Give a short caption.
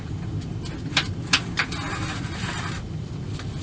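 Homemade hand-held roller sheet-metal bender being pulled along the edge of a galvanized steel sheet, its rollers rubbing and scraping on the metal as the edge is formed. Scattered clicks run through it, and there are a couple of short pauses.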